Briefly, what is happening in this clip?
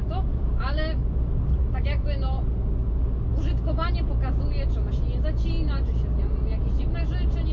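A woman talking over the steady low rumble of a truck's engine and tyres heard inside the cab while driving.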